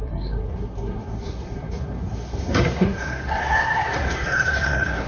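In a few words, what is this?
rooster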